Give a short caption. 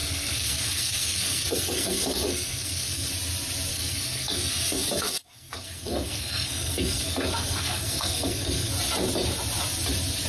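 Pork jowl slices sizzling in hot oil in an iron wok over a gas burner, with a steady low hum underneath. A metal ladle scrapes and knocks against the wok now and then as the meat is stir-fried.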